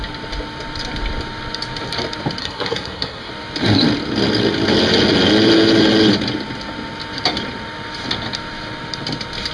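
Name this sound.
electric motor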